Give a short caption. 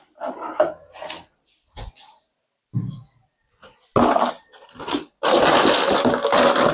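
Hands handling scooter cylinder-kit parts: scattered faint clicks and rustles.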